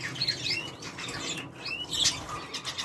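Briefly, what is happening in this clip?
Small aviary birds, canaries and zebra finches, chirping and calling continuously in many short, high overlapping notes, with a few sharp louder clicks or flutters.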